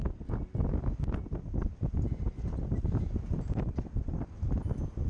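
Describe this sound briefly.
Open-top safari jeep running over a rough dirt forest track, with wind buffeting the microphone.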